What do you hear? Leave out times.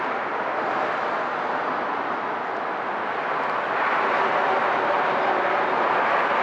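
Freight cars rolling slowly along the rails during yard switching by a CSX locomotive.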